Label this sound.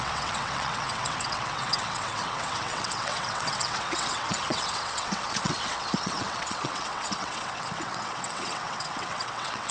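horse hooves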